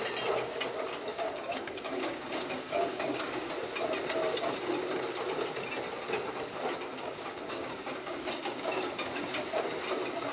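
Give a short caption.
A pair of racing bulls pulling a wooden sled over a dirt track, giving a steady rattling, scraping clatter.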